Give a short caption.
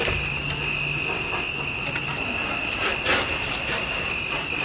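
Crickets chirping steadily.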